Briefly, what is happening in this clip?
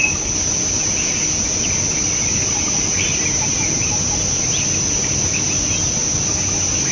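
Outdoor bush ambience: a steady high-pitched insect drone, with short bird chirps scattered through it.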